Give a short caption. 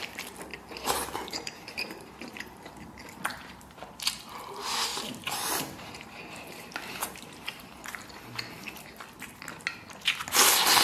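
A man eating braised pork belly with rice and vermicelli: close, wet chewing and slurping, with chopsticks clicking against a stainless steel bowl.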